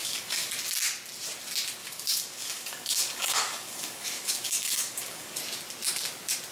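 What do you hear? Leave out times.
Dried chile peppers being torn open and stemmed by hand to get the seeds out.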